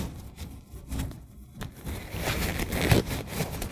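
Nitrile exam gloves being pulled onto the hands: light rustling and stretching of the glove material, dipping quieter about a second in and picking up again in the second half.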